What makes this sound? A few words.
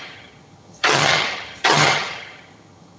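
hammer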